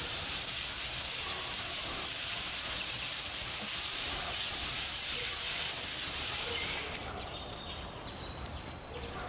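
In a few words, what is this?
sprayer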